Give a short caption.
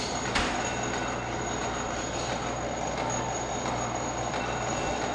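Red plastic uncapping fork scraping wax cappings off a honeycomb frame: a steady, scratchy noise.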